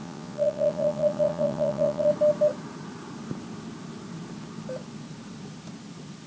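Cash machine beeping: a quick run of about eleven short, even beeps over two seconds, then a single beep about two seconds later as a selection is made and the machine moves on to reading the card.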